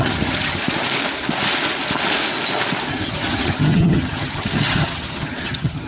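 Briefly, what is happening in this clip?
Footsteps walking down a wet dirt and stone path: irregular crunching steps over a steady hiss.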